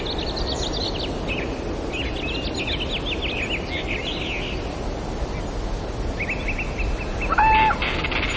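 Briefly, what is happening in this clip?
Birds chirping and trilling in short repeated bouts over a steady outdoor background hiss.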